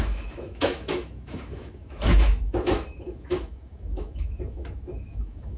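A door being opened and shut, with a loud thud about two seconds in among lighter knocks and clatters.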